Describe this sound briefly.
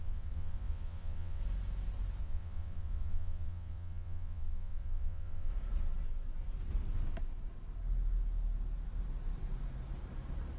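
Wrightbus StreetDeck double-decker bus on the move, its Daimler OM936 7.7-litre six-cylinder diesel running steadily under a deep rumble.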